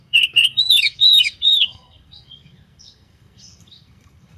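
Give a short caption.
Oriental magpie-robin singing in loud bouts of quick, sharp clicking notes mixed with rising and falling whistles.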